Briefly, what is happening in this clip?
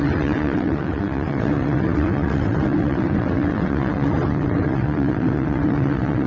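MTR M-train electric multiple unit running through a tunnel, heard from inside the car: a steady rumble of wheels on track with a constant hum, and a couple of faint clicks.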